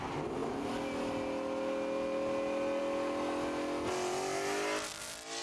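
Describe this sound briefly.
2012 Ford Mustang GT's 5.0 V8 through a Borla S-Type cat-back exhaust, accelerating several times with the engine note climbing, with a stretch of steady cruising drone in between. Road and wind rush comes from the pacing car.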